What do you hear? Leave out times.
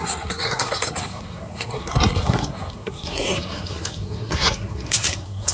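Scattered footsteps and small clicks over a faint steady low hum.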